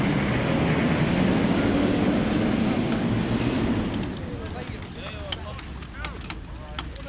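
Military Humvee's diesel engine running as it drives past at close range and pulls away over gravel, with a dense rumble of engine and tyres. The engine sound ends about four seconds in.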